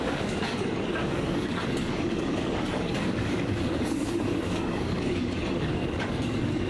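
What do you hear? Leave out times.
Container train's wagons rolling past close by: steady wheel-on-rail rumble with scattered clicks from the wheels over rail joints.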